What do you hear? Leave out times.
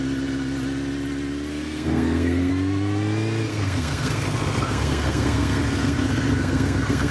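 Motorcycle engines on the move, with wind and road noise.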